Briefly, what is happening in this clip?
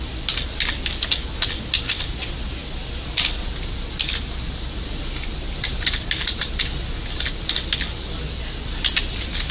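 Computer keyboard being typed on in irregular bursts of keystrokes with short pauses between them.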